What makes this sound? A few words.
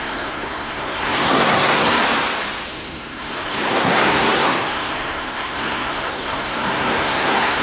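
ocean waves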